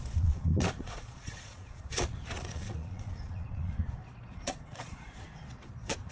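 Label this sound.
shovel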